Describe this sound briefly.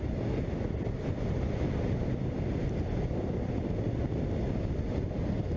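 Suzuki GSX1400's inline-four engine running at a steady cruise, under a heavy rush of wind over the microphone.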